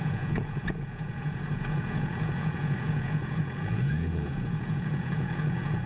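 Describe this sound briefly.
Motorcycle engine running close by, its pitch dipping and rising a couple of times.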